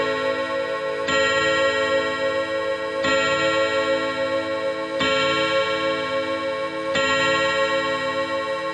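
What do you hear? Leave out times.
Brass chime rods of a French MK wall clock struck by the clock's hammers.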